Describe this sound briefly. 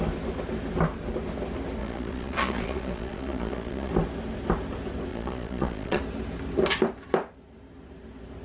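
Cheese being grated by hand on a stainless-steel box grater: irregular scraping strokes with many small clicks and knocks of the metal grater, over a steady hum.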